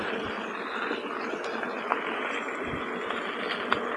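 Electric unicycles rolling along a sandy dirt track: a steady rush of tyre and wind noise, with a faint tick about two seconds in and another near the end.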